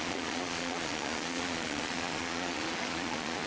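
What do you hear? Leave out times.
Electric box fan running steadily: an even rushing hum with one low tone held throughout.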